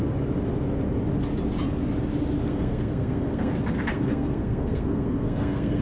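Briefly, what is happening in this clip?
A heavy diesel excavator engine running steadily under work, a constant hum with a held tone. A handful of sharp clanks and scrapes from the machine's digging and loading stand out over it.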